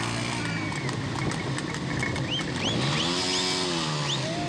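Motorcycle engines running at speed with road noise, heard from a motorcycle keeping pace alongside; one engine's pitch rises and falls about two and a half to three and a half seconds in.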